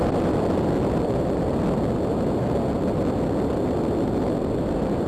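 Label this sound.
whitewater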